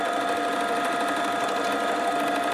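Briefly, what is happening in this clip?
Simplicity 12-needle Deluxe felting machine running steadily with an even hum, its needles punching wool into a soft backing.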